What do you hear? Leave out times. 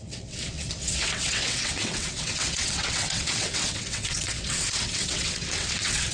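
Pink padded poly mailer crinkling and rustling as it is handled and items are packed into it, with scattered small clicks and taps.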